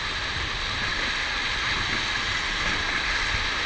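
River rapids rushing around a raft: a steady rush of fast-moving whitewater.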